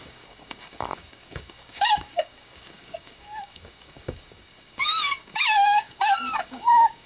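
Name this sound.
puppy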